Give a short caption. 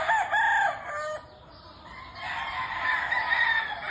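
Gamefowl roosters crowing one after another, the crows often overlapping, with some clucking.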